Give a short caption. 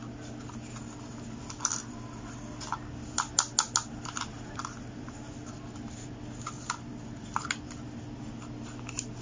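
Small plastic toy doctor-set pieces being handled, giving faint scattered clicks and taps, some in quick runs of two to four, over a steady low hum.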